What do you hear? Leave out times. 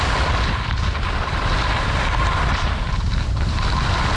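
Wind rushing over a helmet- or body-mounted GoPro microphone while skiing, with the hiss and scrape of ski edges on groomed snow.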